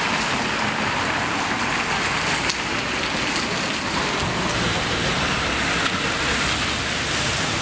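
Steady rain falling on a wet street, an even hiss with no breaks.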